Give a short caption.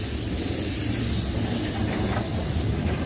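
Steam-hauled passenger train running close past at speed, coaches rumbling and wheels clattering on the rails.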